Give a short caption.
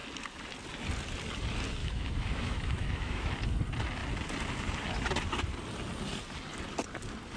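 Mountain bike tyres rolling fast over a gravel trail, with heavy wind buffeting on the microphone and a few sharp clicks from the bike.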